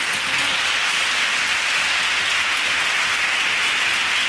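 Audience applauding steadily: a dense, even clapping from a crowd.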